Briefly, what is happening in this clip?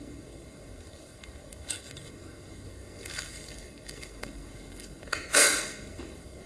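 Small hard-plastic bead container being handled.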